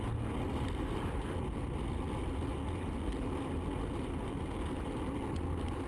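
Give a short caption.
Steady rumble of wind and road noise on the microphone of a camera riding along on a bicycle.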